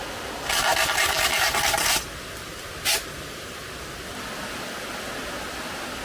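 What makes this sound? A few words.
scraping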